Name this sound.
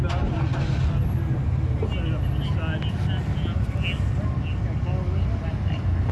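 car engine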